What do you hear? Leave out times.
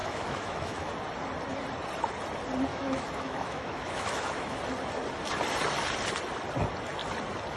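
Steady rush of a shallow river's water, with a few brief faint clicks.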